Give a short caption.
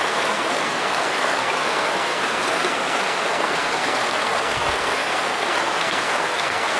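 Fast-flowing river water rushing steadily past rocks in the current.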